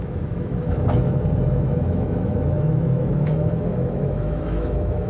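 Z2N double-deck electric multiple unit Z 20895 standing at a platform with its equipment running: a loud, steady, low rumble with faint steady tones above it. It builds over the first second and then holds level, with a sharp click about a second in and another at about three and a half seconds.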